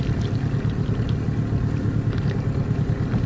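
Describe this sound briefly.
Small outboard motor on an inflatable dinghy running steadily at low speed, a constant low drone, with wind buffeting the microphone. A few faint ticks sound over it.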